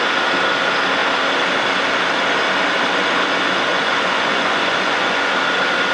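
Metal lathe running steadily while a carbide insert tool takes a light, lubricated facing cut across the end of a metal bar: an even hum and high whine from the lathe's drive over the hiss of the cut.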